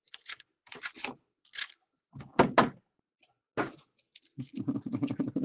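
Foil trading-card pack wrappers crinkling and rustling in the hands as packs are handled and opened, in short scattered bursts, with a sharper crackle about two and a half seconds in.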